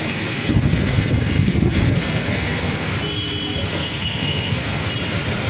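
Traffic passing on a rain-wet road: tyres hiss on the wet asphalt and engines rumble. It is loudest about one to two seconds in as a bus goes by.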